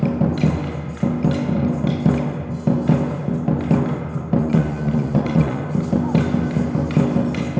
France, Prades, Year of the Tiger / L'année du Tigre - 2010 Year of the Tiger / L'année du Tigre
Happy New Year of the Tiger!